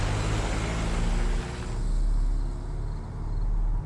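A car accelerating hard on a dirt road, its engine running loud with a note that rises partway through as the tyres churn up loose dirt.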